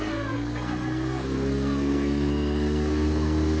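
Outboard motor of a small motorboat running under way, its engine note starting up and holding steady while growing slowly louder.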